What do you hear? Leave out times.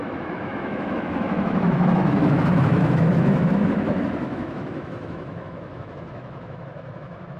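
Steam passenger train climbing a steep incline rolls past: coaches running on the rails.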